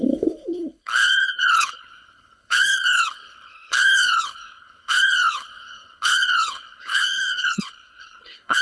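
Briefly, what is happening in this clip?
Domestic pigeon cooing briefly.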